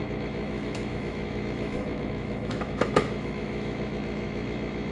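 Steady hum in the background, with a few light ticks and two sharp clacks in quick succession about two and a half seconds in, from a measuring cup of flour being scooped and handled at the counter.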